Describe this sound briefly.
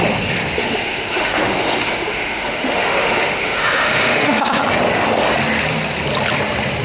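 Shallow sea water sloshing and splashing around a person wading in, with a few sharper splashes.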